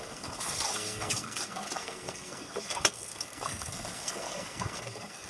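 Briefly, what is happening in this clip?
Sea water sloshing and splashing against a small boat's hull, with a few sharp knocks.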